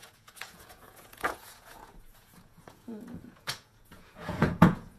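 Handling of a paperback picture book: paper rustles and a few soft knocks, the loudest, a rustle and knock, near the end as the book is lifted open.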